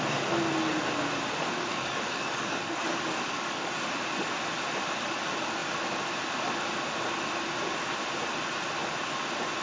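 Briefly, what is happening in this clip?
Diesel train running, heard from inside the car.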